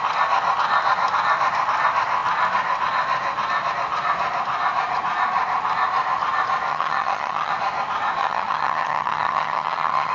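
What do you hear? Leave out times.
Model steam locomotive's sound system chuffing steadily as the train runs, slowly fading as it moves away.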